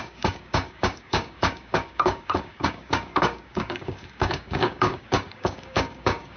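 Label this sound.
mortar and pestle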